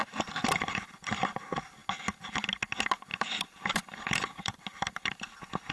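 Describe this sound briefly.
Skis scraping and hissing through snow on a descent, with frequent sharp clicks and crackles, as heard from the skier's own camera.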